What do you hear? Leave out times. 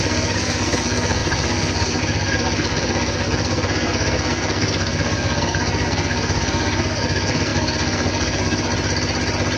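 Air compressor running steadily while a truck tire is inflated through an air hose.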